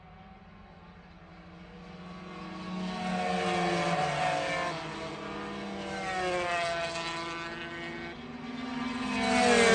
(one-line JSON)
{"title": "Derby, UK - british motorcycle grand prix 2006 ... free practice 125", "date": "2006-06-30 09:00:00", "description": "british motorcycle grand prix 2006 ... free practice 125 ... one point stereo mic to minidisk", "latitude": "52.83", "longitude": "-1.37", "altitude": "81", "timezone": "Europe/London"}